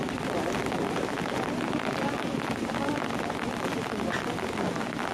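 A murmur of distant voices under a dense crackling noise.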